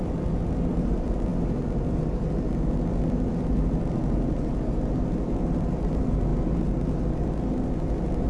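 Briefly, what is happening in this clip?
Several front-loading washing machines running a wash cycle, their sounds layered into one loud, steady, low drone with a constant hum.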